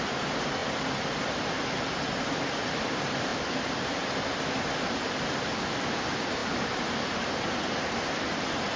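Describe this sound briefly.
Heavy rain pouring steadily without letup, drumming on a corrugated metal roof overhead.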